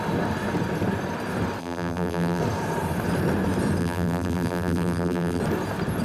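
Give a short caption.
Car driving noise heard from inside the cabin: engine and tyre rumble running steadily, swelling and easing a little as the car drives along.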